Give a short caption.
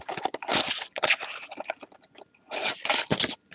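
A Bowman's Best baseball hobby box being unwrapped and opened by hand: crinkling and tearing of its plastic wrapping and cardboard in irregular bursts with sharp clicks, as the foil card packs are pulled out and set down. Short pauses break the handling noise a few times.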